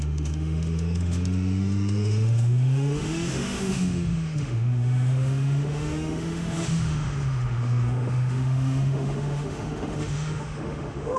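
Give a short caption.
Volkswagen Jetta fitted with a K04 turbocharger, accelerating hard through the gears, heard from inside the cabin. The engine's pitch climbs in three pulls and falls at each shift. A thin turbo whistle rises with each pull, and a burst of hiss comes at each shift.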